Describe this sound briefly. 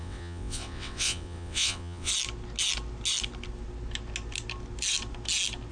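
Hand ratchet wrench clicking in short bursts as it is swung back and forth, backing out the 10 mm bolts that hold the timing chain guides on an engine block.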